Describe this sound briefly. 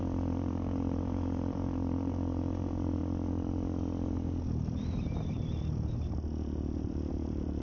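Small motorcycle engine running steadily at cruising speed, heard from the seat of the bike.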